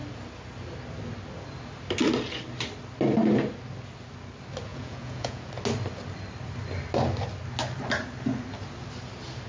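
Kitchen utensils knocking and clattering: about half a dozen sharp, irregular knocks, the loudest a cluster about three seconds in, over a low steady hum.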